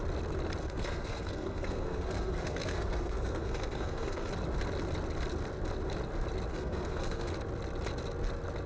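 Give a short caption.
Car engine running and tyre noise on the road, heard from inside the cabin while driving.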